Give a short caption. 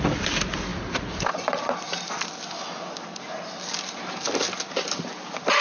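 Close handling noises from a phone and papers.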